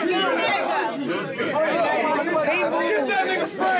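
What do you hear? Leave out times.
Crowd of many voices talking and shouting over one another at once, a dense, unbroken babble of chatter.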